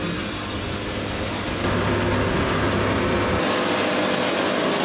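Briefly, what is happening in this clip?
Wood-Mizer LT70 bandsaw sawmill running steadily, its engine and hydraulics humming as the cant is turned and set down on the bed.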